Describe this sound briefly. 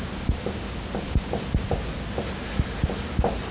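Dry-erase marker writing on a whiteboard: irregular sharp taps of the tip against the board, with faint scratchy squeaks of the strokes.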